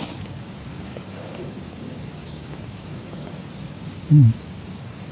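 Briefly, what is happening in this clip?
Steady high-pitched insect buzzing, like cicadas or crickets.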